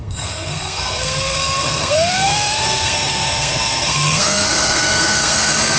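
Cordless drill driving a self-tapping screw through a metal angle bracket into a pickup's bed cap. The motor whine starts under half a second in, climbs in pitch in steps, and holds a steady pitch near the end.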